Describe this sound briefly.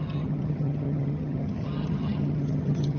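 Steady low outdoor background rumble.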